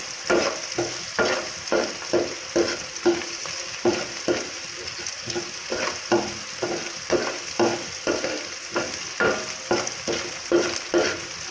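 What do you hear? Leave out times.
Sliced onions and green chillies sizzling in oil in a metal pan.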